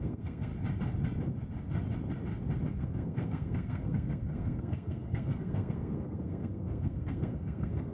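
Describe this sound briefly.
BNSF mixed freight train cars (hoppers, gondolas and tank cars) passing at high speed: a loud, steady rumble of steel wheels on rail with rapid clicking over the rail joints.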